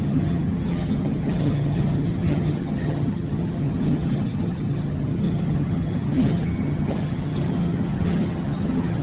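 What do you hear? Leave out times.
Two coupled Class 450 Siemens Desiro third-rail electric multiple units running in along the platform, a steady low rumble of wheels and running gear.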